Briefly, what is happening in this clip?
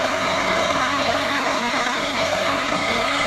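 Corded electric jigsaw running steadily while cutting a curved line through a plywood sheet.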